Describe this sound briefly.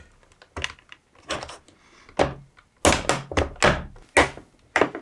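Hard plastic parts of a scale-model BMW boxer engine kit clicking, tapping and knocking as they are handled, snapped together and set down on a table, in irregular clicks with some quick clusters.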